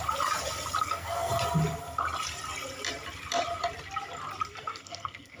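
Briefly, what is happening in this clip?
Kitchen tap running into a sink during dishwashing, with plastic bowls, plates and a pot clinking and knocking now and then.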